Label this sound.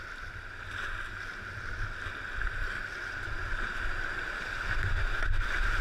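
river weir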